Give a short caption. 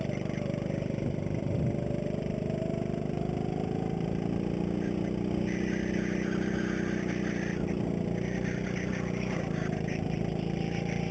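Go-kart's small petrol engine running hard at high revs around the track.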